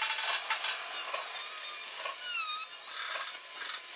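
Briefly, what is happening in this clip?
Fast-forwarded sheet-metal workshop noise, pitched up by the speed-up.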